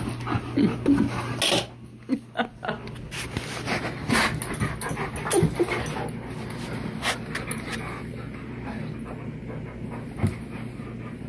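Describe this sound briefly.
An Alaskan Malamute and a Blue Bay Shepherd play-wrestling: irregular bursts of dog vocalising and scuffling.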